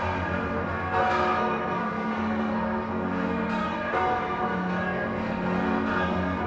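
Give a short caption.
Full peal of the St. Blasien cathedral's church bells: several bells ringing together, their strokes overlapping in a continuous, loud, many-toned sound.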